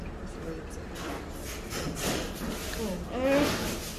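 Indistinct, quiet talking with a steady low hum underneath; the clearest voice comes near the end.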